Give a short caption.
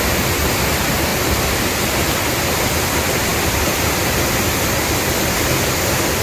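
Waterfall pouring into a rocky plunge pool: a loud, steady rush of falling water.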